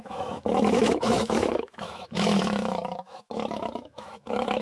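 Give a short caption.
Lion roaring and growling.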